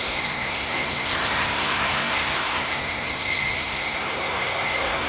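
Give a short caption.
Art-Tech Falcon 3D, a small 400-class electric RC helicopter, running with a steady high-pitched whine from its motor and drive, heard in a concrete parking garage.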